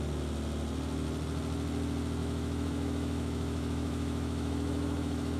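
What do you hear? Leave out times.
BMW E30's inline-six engine with individual throttle bodies idling steadily.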